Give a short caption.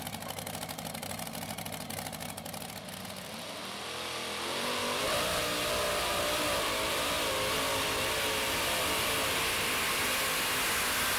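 A modified two-wheel-drive pulling truck's engine running steadily at low throttle after its pull.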